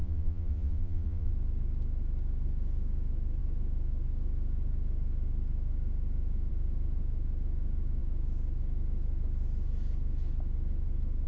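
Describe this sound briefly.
Car engine idling: a steady low rumble with an even hum.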